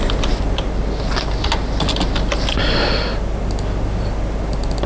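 Computer keyboard typing and mouse-button clicks, faint: scattered taps with a cluster in the middle and a few quick light ticks near the end.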